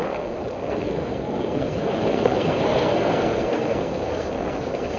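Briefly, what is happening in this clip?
Downhill mountain bike (Devinci Wilson) descending a rocky gravel track, heard from a helmet-mounted camera: a steady rush of wind on the microphone mixed with tyres rolling over loose stone and the bike rattling.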